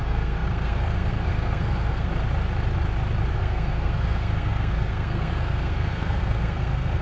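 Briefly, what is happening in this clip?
MAN Lion's City GL articulated bus's diesel engine idling steadily, heard from outside the bus.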